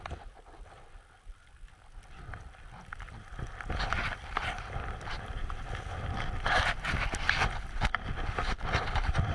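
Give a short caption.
Wind buffeting a helmet- or body-mounted action camera's microphone, with a snowboard hissing and scraping through deep powder.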